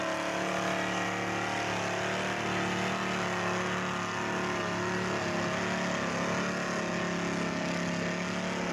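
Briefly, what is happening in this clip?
Engine of a big-tyred off-road mud vehicle revving hard under load as it churns through deep mud.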